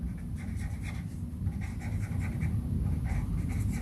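Pen writing on paper: faint, short scratching strokes as numbers and words are written, over a low steady hum.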